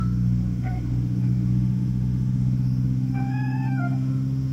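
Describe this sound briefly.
Domestic cat chirping and chattering, the 'bird calls' cats make at birds they are watching: four short trilling calls, the first running into a quick stutter of five clicks. A steady low hum sits underneath.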